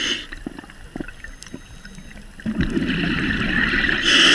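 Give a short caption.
Scuba diver breathing through a regulator underwater.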